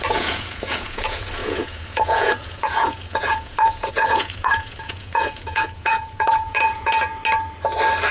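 Wooden spatula scraping hot korma out of a frying pan onto a plate of rice, in quick repeated strokes about two to three a second, over a faint sizzle. From about two seconds in, each stroke is followed by a short metallic ring from the pan.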